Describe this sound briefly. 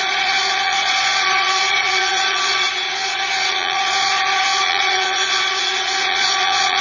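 Machining spindle on a parallel-kinematic robot cutting a workpiece: a constant whine with overtones over a steady hiss of cutting.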